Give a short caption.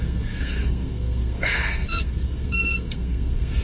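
The boat's twin inboard engines running under way: a steady low rumble.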